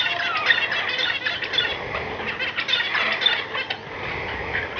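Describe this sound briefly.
Caged budgerigars and finches chattering and warbling: a continuous, busy twitter of many short, quick calls that swells and eases in loudness.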